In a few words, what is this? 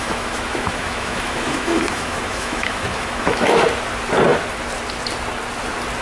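room noise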